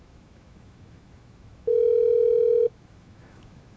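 Ringback tone of an outgoing call on an OpenStage 40 SIP desk phone, played through its hands-free loudspeaker: one steady tone about a second long near the middle, meaning the called line is ringing.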